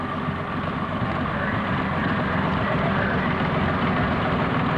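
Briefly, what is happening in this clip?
Engine of a 7,000 lb modified pulling tractor idling and growing gradually louder.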